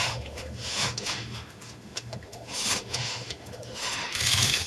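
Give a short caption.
A powder-loaded sponge squeezed and swished by a rubber-gloved hand in a tub of soapy water: irregular wet squelches, splashes and crackling suds.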